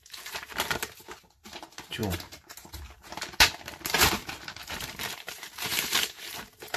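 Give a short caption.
A zip-top plastic freezer bag crinkling as it is handled and pulled open.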